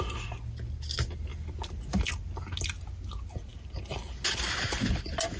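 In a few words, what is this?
chewing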